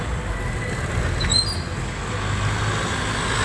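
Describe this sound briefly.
City road traffic: vehicle engines running.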